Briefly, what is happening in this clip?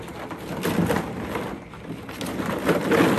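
Plastic ball-pit balls clattering and rustling in a plastic wading pool as Golden Retriever puppies scramble and wrestle through them.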